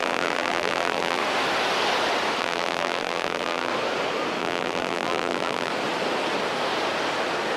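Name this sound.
surf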